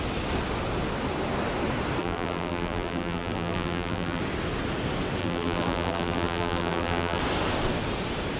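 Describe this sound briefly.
Rough sea surf breaking on a sandy beach.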